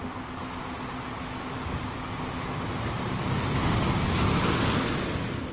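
Recorded ocean waves: a wave swells up, is loudest in the second half, then falls away near the end. A steady low tone runs underneath.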